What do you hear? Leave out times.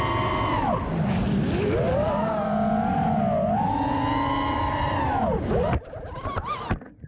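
Small FPV drone's electric motors and propellers whining, the pitch rising and falling with the throttle in two long swells.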